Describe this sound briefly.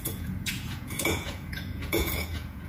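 Metal fork clinking and scraping against a ceramic bowl as salad is picked up, in scattered sharp clicks.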